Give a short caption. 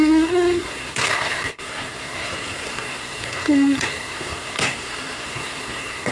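Mixed vegetables sizzling in a stainless-steel frying pan as they are stirred with a spatula.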